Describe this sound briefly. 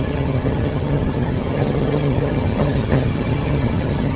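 LNER Intercity 225 train of Mark 4 coaches rolling along the platform as it pulls out, with a steady low rumble and hum and wheels clacking over rail joints. It grows steadily louder as it gathers speed.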